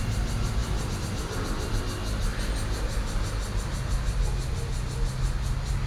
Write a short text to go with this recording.
Birdsong, Cicadas sound, Traffic Sound, Dogs barking, The weather is very hot, Fighter flying through, Binaural recordings